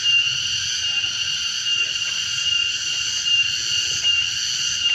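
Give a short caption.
Steady, high-pitched chorus of insects in the trees, with a regularly pulsing note running through it.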